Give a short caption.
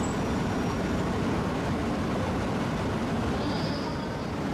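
E926 East-i Shinkansen inspection train standing at a station platform, its on-board equipment running with a steady loud hum.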